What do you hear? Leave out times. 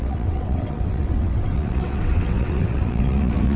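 Low, steady rumble of motor traffic.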